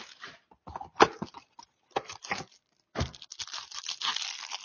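Plastic wrap on a Panini Prizm football card box being crinkled and torn open by hand. Scattered crackles at first, then about three seconds in a continuous tearing and crinkling.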